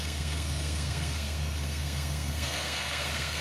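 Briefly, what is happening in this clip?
Diesel farm machinery running steadily.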